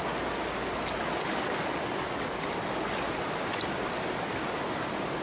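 Steady rush of running stream water, with two faint ticks, about half a second in and about three and a half seconds in.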